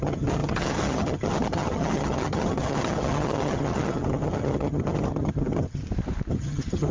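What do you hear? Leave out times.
Strong mountain wind buffeting the camera microphone as a loud, gusting rumble.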